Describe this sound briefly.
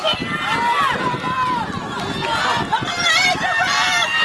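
Track-meet spectators yelling and cheering on relay runners, several voices overlapping throughout.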